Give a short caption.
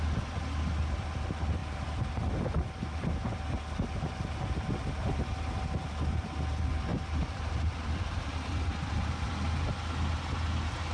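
The engine of a 1925 Reo roadster running as the car drives along, heard from the open driver's seat, with scattered short knocks and rattles.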